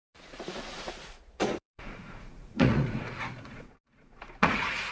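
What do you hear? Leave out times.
Skis scraping and hissing over snow, with several sharp thuds of skis striking hard edges and landing from jumps.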